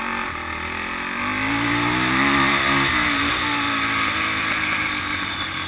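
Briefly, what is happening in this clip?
Polaris Outlaw 500 quad's single-cylinder four-stroke engine revving up and down while ridden hard on a dirt trail, its pitch rising and falling again and again with the throttle, over wind rush on the microphone.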